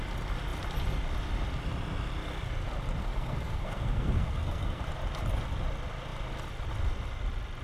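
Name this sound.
motorcycle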